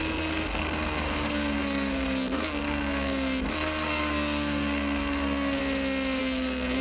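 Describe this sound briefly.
Kawasaki Ninja 400 parallel-twin engine at high revs on track, pitch sagging as it eases off and climbing again as it pulls.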